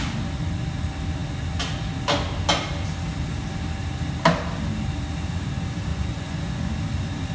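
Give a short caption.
Steady hum of a commercial kitchen's fans and machinery.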